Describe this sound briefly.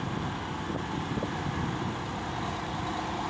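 Diesel engines of a BEML BD80 crawler bulldozer working and a tipper garbage truck dumping, running steadily.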